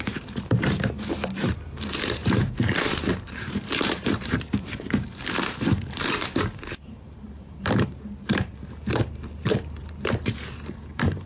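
Hands squeezing, kneading and pressing slime, giving a run of crackling, clicking bursts as air pockets in the slime are squashed, with a brief pause about seven seconds in.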